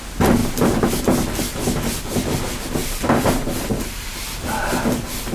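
Writing on a board: a run of short, uneven scratchy strokes, the loudest about half a second in.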